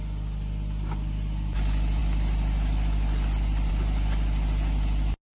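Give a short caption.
Soda-blasting rig running.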